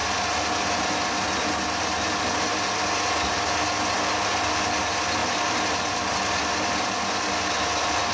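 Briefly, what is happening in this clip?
Metal lathe running steadily with a constant whine while its tool turns the edges of a stack of aluminium sheet discs held by tailstock pressure against a live centre.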